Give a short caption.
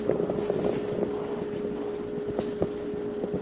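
A steady hum with scattered faint clicks and brief rustles.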